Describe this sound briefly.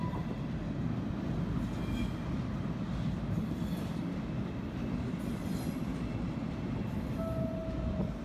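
Electric locomotive hauling a freight train past at close range.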